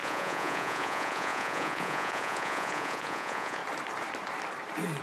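Large seated audience applauding, a dense patter of many hands clapping that swells a little and then tapers off toward the end.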